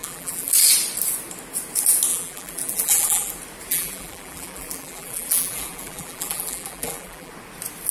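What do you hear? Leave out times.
String being unwound from around a bowl, sliding off its curved surface in many short, irregular rasping scrapes, with a few light knocks from the bowl.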